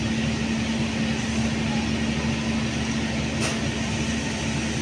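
Passenger train coaches rolling slowly past, a steady running noise with a constant low hum and a faint click from the wheels about three and a half seconds in.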